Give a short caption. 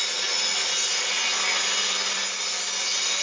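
Table saw blade cutting through a wooden board.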